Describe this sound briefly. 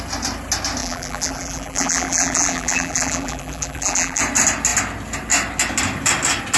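John Deere 6220 tractor's diesel engine running steadily at low revs, with irregular sharp knocks and clatter over it as the gooseneck trailer is set down on its jack stands.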